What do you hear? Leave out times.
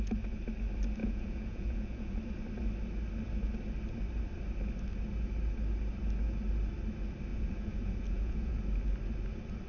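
Cockpit noise of an Airbus A320 decelerating on its landing rollout: a loud, steady rumble of wheels and engines that slowly fades as the aircraft slows.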